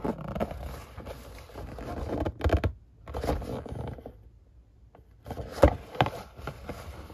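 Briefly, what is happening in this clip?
Hands handling a small cardboard toy-car box: fingers rubbing and scraping over the cardboard and sliding it on a tabletop, in stretches with short pauses between. Several sharp taps as the box is knocked or set down.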